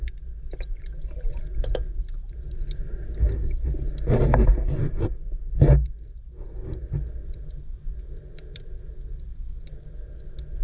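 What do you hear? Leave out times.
Sea water moving around the camera.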